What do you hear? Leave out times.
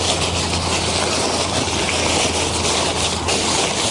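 Wind blowing across the microphone.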